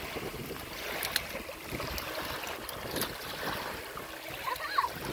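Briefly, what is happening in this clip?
Wind buffeting the microphone over small waves lapping and washing at the edge of a sandbar, a steady rushing noise with gusty low rumbles.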